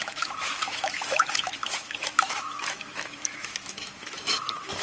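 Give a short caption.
Tamarind water trickling and dripping through a steel mesh strainer into a clay pot as soaked tamarind pulp is squeezed by hand, with many small drips and splashes.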